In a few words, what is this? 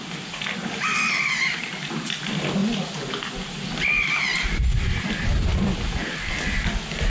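bird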